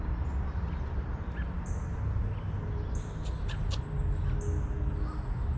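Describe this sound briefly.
Wild birds calling.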